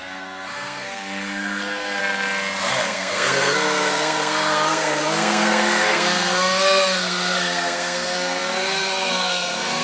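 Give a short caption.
Radio-controlled aerobatic model airplane's engine running.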